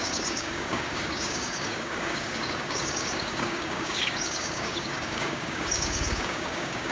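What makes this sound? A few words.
finch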